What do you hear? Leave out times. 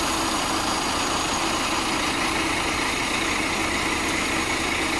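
Heavy diesel engines of a concrete pump truck and a concrete mixer truck running steadily.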